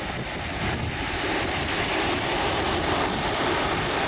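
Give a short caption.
Ocean surf breaking and washing in, with wind buffeting the microphone; the rush swells louder now and then.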